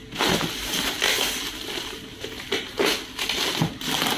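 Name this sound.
plastic packaging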